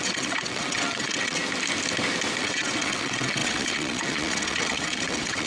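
Storm wind buffeting the microphone, with a dense crackle of rain and spray striking it.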